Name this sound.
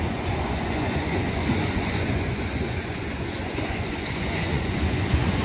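sea waves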